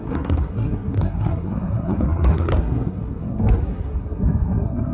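Loud rolling thunder: a continuous low rumble broken by a run of sharp cracks, the loudest of them about two and a half and three and a half seconds in.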